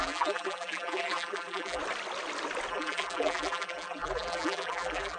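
River water running steadily, an even rushing wash.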